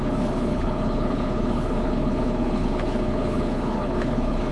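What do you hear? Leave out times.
Steady mechanical drone of running machinery, even in level throughout, with a constant hum note in it. A few faint ticks come now and then as multimeter probes are handled on the terminals.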